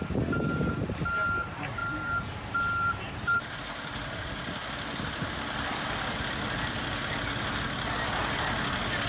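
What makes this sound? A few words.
fire truck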